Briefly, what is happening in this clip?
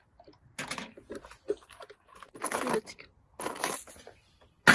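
Close-up eating.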